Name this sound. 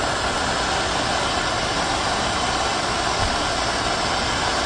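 gas torch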